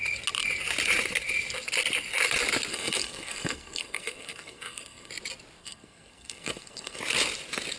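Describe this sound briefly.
Footsteps crunching and snapping on dry pine needles and twigs on a forest floor: irregular runs of short crackles.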